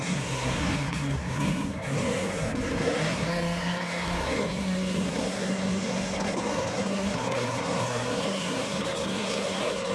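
Antique farm tractor's engine working hard under full load as it pulls a weight-transfer sled, its pitch rising about three seconds in and then holding steady.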